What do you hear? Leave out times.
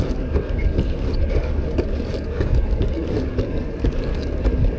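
Lineman climbing a wooden utility pole: repeated knocks and scrapes of climbing gear against the wood, with metal carabiners and strap hardware jingling, over a steady low rumble.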